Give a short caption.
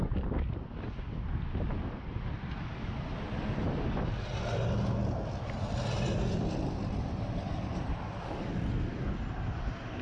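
Steady outdoor roar of passing road traffic and wind on the microphone.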